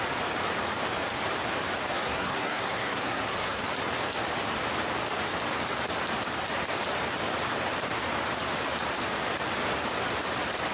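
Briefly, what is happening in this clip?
Heavy rain falling steadily: an even hiss with scattered sharp drop ticks.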